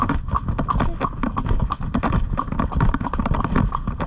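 A ridden pony's hooves striking the ground in a steady, even rhythm of hoofbeats.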